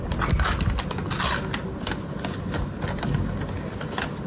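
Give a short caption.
Kraft-paper envelope being handled and torn open by hand: crinkling and crackling paper with a few longer tearing rips.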